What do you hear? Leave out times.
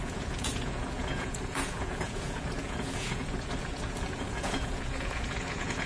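Pork rib stew bubbling in a large metal pot as a steady hiss, with a metal ladle stirring and knocking against the pot in a few sharp clicks.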